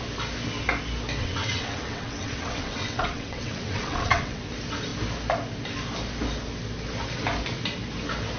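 Mutton in spice masala sizzling as it is fried in a metal pressure cooker, stirred with a spatula that scrapes and knocks against the pot at irregular intervals. This is the bhuna stage, frying the meat in its masala.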